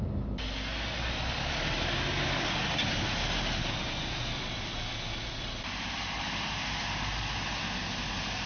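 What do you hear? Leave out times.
Mercedes-Benz Arocs tipper truck driving off-road: its diesel engine runs steadily.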